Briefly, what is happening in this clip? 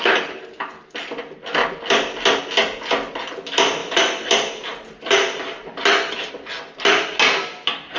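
Hand ratchet wrench clicking in rapid strokes with metal clinks, as mount bolts are worked loose.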